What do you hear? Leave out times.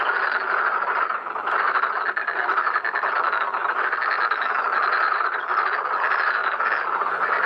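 A dense breeding chorus of many black-spotted pond frogs, overlapping croaking calls running on without a break.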